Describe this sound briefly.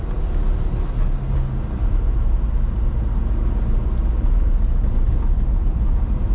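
Steady low rumble of a car driving along a highway, engine and road noise.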